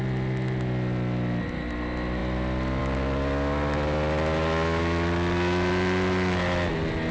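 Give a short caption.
Ducati 848 Evo's 849 cc L-twin engine at race speed, very loud and close.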